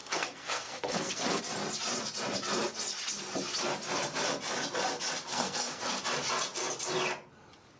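A hand blade sawing through pink extruded polystyrene (Styrodur) foam board in quick back-and-forth rasping strokes, trimming it along an edge. The sawing stops suddenly about seven seconds in as the cut is finished.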